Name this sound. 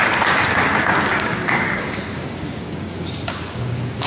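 audience applause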